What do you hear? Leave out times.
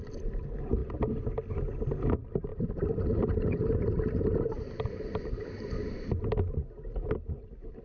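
Scuba diver breathing through a regulator underwater.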